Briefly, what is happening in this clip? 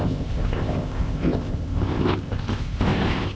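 Heavy wind buffeting the microphone while snowboarding downhill at speed.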